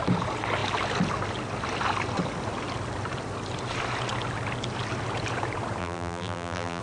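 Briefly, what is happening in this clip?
Kayak paddle strokes: the blades dip and splash in the water in irregular swishes, with a few dull knocks among them.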